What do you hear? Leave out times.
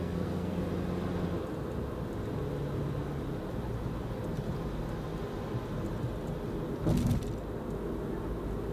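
Car engine and tyre noise heard from inside the cabin while driving, a steady low hum.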